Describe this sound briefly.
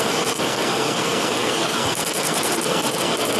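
Aerosol spray-paint can hissing as paint is sprayed.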